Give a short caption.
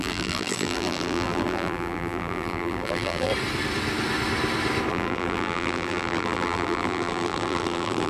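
Paramotor engines and propellers flying low past, the engine note swelling and its pitch bending as each one passes.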